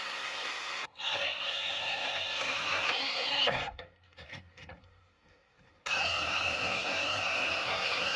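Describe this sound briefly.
A power drill running in several separate bursts with short pauses between, its whine wavering in pitch as the load changes. A steady hiss comes first.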